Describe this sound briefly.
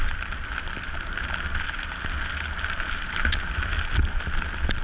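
Wind buffeting a helmet-mounted action camera's microphone.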